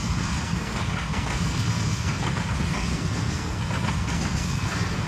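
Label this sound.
train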